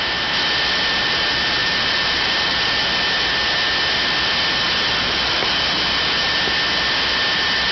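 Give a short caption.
Steady electrical hiss with a low hum and two thin, steady high-pitched whines, with no programme sound over it.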